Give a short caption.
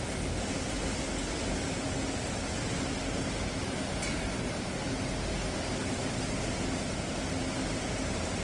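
Crab meat processing machinery running steadily: a constant loud mechanical hum of motors and rollers, with a few faint clicks.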